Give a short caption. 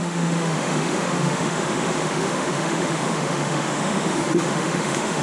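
Steady rush of a shallow river running over rocks.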